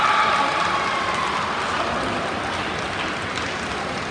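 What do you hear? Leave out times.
Spectators in a sports hall applauding and cheering.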